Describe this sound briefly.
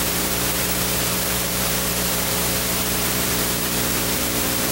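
Steady hiss with a low mains hum, the noise floor of an old film-to-video transfer, with no game or crowd sounds heard.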